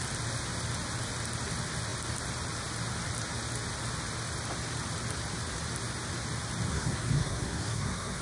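Steady rain falling, with a brief low rumble of distant thunder about six and a half seconds in.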